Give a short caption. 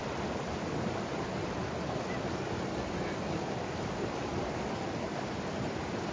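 River rapids: white water rushing over rock ledges in a steady, unbroken rush.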